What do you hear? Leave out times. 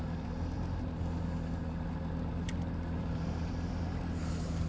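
Boat's outboard motor running steadily at trolling speed, a constant low hum.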